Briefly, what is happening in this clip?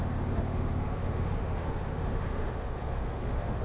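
2015 Harley-Davidson Freewheeler trike's V-twin engine on its factory exhaust, heard from the rider's helmet. It runs at low revs for the first part.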